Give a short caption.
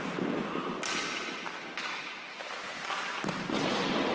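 Hockey pucks being shot at a goalie.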